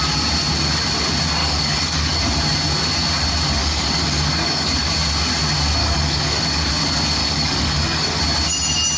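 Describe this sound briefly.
Ribbon blender running: its electric motor and reduction gearbox hum steadily with a constant high whine.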